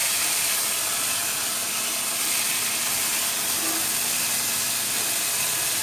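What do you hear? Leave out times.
Oil sizzling in a hot karai under whole eggplants being pan-roasted: a steady hiss.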